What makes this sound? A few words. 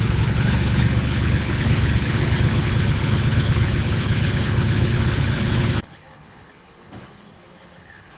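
motorcycle engine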